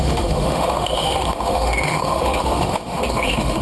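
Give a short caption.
Human-powered railway velocipede running along the track: a steady rumble and rattle of its wheels and frame, heard close up from a camera mounted on the machine, with a few sharper knocks.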